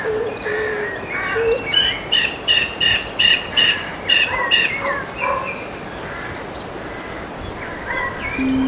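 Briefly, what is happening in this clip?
Birdsong ambience: many birds chirping and trilling.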